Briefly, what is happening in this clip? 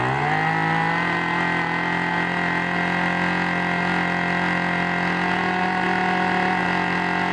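Small two-stroke brush cutter engine running under throttle.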